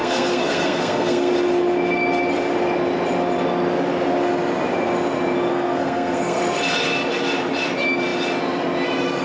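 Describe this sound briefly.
Yellow 115-series electric train pulling into a station platform and braking to a halt.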